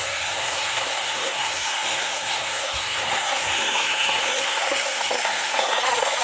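A steady, even rushing hiss, with a faint high tone that comes in for a second or two about halfway through.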